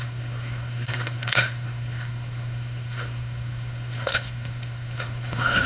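Sharp clicks of the metal push buttons on an N1201SA RF vector impedance analyzer as two of them are pressed and held to switch it on. There are two clicks close together about a second in, the second the loudest, and one more about four seconds in, over a steady low hum.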